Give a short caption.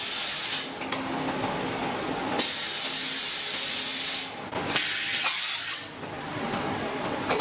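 Cylinder film packaging machine working through its cycle.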